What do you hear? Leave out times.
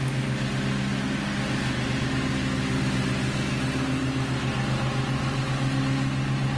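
Gravely zero-turn riding mower running with its blades engaged while mowing grass: a steady engine note with small shifts in pitch.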